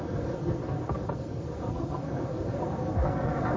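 Cricket ground crowd background on a broadcast, growing louder as the ball runs away to the boundary for four. There is a short knock about a second in, bat striking ball.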